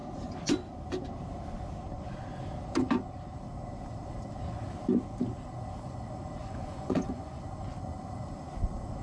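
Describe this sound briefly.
Firewood being split by batoning, a knife struck through the wood with a baton.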